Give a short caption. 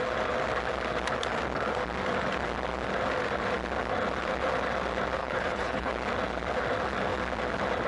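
Bafang BBSHD mid-drive e-bike motor whining steadily under way, over a steady rush of wind and tyre noise.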